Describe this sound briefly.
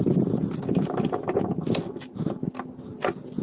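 Handling noise from tightening bar clamps on a casting mould: small clicks, scrapes and knocks of metal and plastic parts.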